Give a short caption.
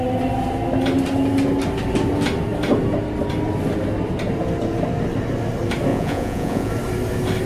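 Semboku Rapid Railway 7020 series electric train pulling away and accelerating. The traction motor and inverter whine rises in pitch in several overlapping steps, and the wheels click over rail joints, the whole growing louder as speed builds.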